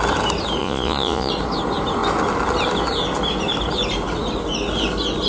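A flock of young kampung chickens, about six weeks old, peeping: many short, falling chirps overlapping without a break.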